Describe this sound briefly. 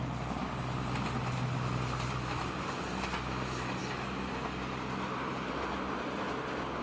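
Japanese-built NKF diesel railcar train passing close by and running away.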